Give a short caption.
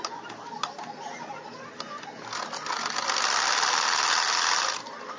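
Treadle sewing machine stitching a quilt seam.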